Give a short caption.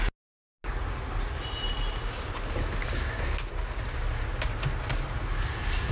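Steady low rumble with a hiss of background noise, with a few faint clicks.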